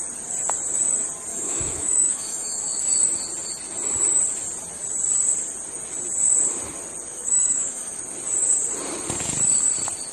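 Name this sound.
stirring spoon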